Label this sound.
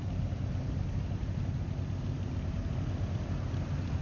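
car engine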